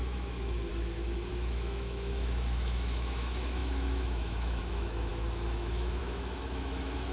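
Caterpillar excavator's diesel engine running steadily: a constant low rumble with a faint wavering hum above it.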